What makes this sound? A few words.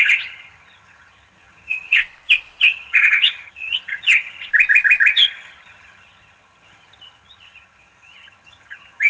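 songbird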